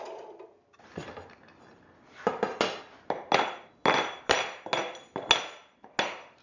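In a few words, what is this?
bandsaw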